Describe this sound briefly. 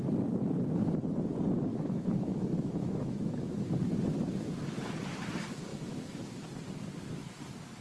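Wind buffeting the microphone along with the hiss of skis sliding over packed snow.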